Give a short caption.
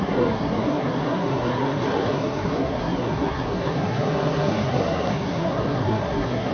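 Steady low background rumble.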